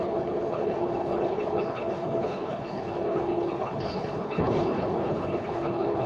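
Alstom Citadis tram running along its line, heard from inside the passenger saloon: a steady hum from the traction drive over wheel and rail running noise, with a single knock about four and a half seconds in.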